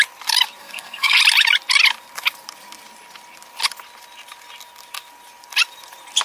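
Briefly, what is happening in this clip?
Sharp knife cutting through the stitching of a leather shoe's toe piece.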